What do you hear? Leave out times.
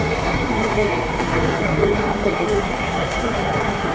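CNC sheet-metal folding machine's hydraulic oil pump running steadily, a mix of hum and hiss with a high, steady whine.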